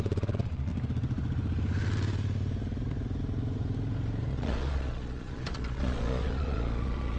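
BMW trail motorcycle engine pulling away and accelerating, heard from on board the bike. The engine note changes about half a second in and dips briefly around five seconds in before picking up again.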